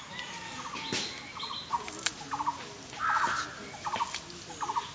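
Birds calling in short, rapid chattering trains that repeat every second or so, with a few sharp clicks between them.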